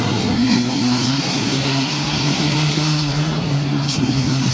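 A pack of mini trucks racing on a short oval, their engines running hard together in a steady, loud drone that shifts a little in pitch as they go through the turn.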